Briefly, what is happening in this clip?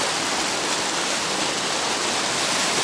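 Mountain river running fast: a steady, loud rush of water with no change from start to end.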